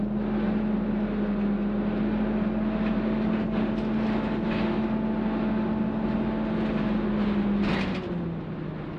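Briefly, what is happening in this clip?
Dennis Dart SLF single-decker bus heard from inside the passenger saloon: steady engine and road noise while it drives along, with a few light rattles.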